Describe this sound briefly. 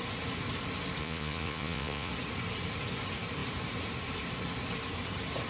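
Kitchen range hood exhaust fan running with a steady low hum, with a few faint clicks now and then as vegetables drop into a stainless steel pan.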